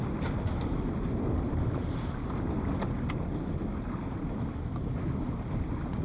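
Small motorboat under way through a choppy sea: a steady low rumble of the boat and water rushing past the hull, with wind buffeting the microphone. A couple of light knocks about two and a half seconds in.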